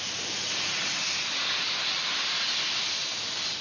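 Compressed air hissing steadily and loudly, with a short dip near the end.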